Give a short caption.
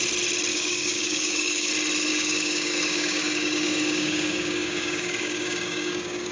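Wood lathe running with a steady hum while a turning tool cuts into a spalted beech bowl, giving a rough hiss.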